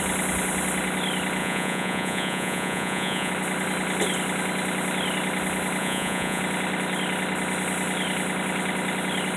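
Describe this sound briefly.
A steady mechanical hum, as from a motor running.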